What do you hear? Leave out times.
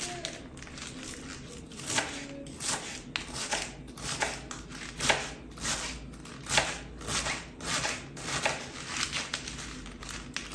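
Knife slicing fresh spinach leaves on a bamboo cutting board.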